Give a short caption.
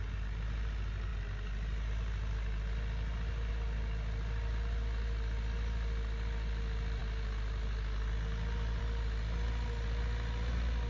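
Massey Ferguson 290 tractor's four-cylinder diesel engine running steadily under load while pulling a disc plough through dry soil.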